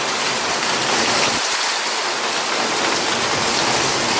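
Steady heavy rain falling on wet paving, with gusty wind rumbling on the microphone that eases briefly about one and a half seconds in.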